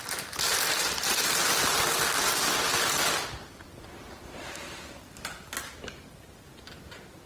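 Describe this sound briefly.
Plastic bag crinkling and rustling as a bag of clip-on igniters is handled and pulled out of its cardboard box, with small clicks and knocks throughout.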